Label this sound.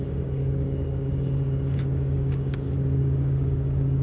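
ship engine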